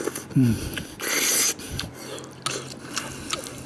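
Metal spoon and chopsticks stirring and scooping thick ramen-and-rice porridge in a glass dish, with scattered clicks of the utensils against the glass. There is a short hum just before half a second in, and a loud breathy rush of air for about half a second around the middle.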